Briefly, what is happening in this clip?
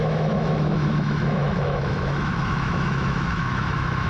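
Archive AM60 125cc single-cylinder engine running under way, its pitch stepping up and down with throttle and gear changes, over a steady rush of wind and road noise.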